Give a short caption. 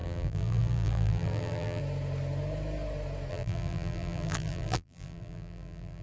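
Car engine running as the tyre rolls onto a plastic-wrapped package and crushes it, with sharp cracks and crunching from the packaging.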